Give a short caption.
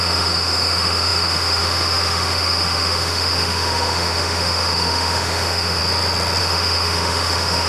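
International Harvester 956 XL tractor's six-cylinder diesel engine running steadily under load while ploughing.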